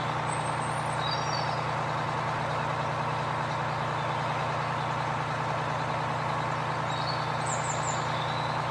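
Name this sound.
vehicle engine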